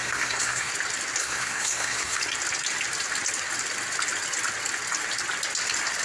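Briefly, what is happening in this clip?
Light rain falling.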